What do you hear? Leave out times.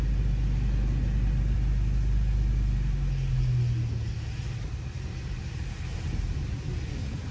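Car engine and road noise heard from inside the cabin while driving on a snowy road.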